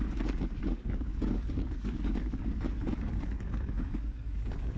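Wind buffeting the microphone over the rumble and rattle of a mountain bike riding a rough, rocky trail, with frequent short knocks.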